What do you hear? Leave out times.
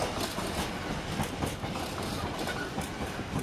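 Container freight train's flat wagons rolling past at close range, their wheels clattering steadily over the track.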